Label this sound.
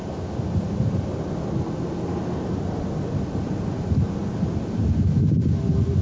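wind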